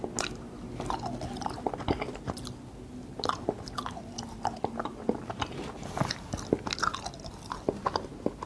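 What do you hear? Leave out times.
Close-miked mouth sounds of eating cotton candy: many small wet smacks and clicks of lips and tongue at irregular intervals as the sugar floss melts in the mouth.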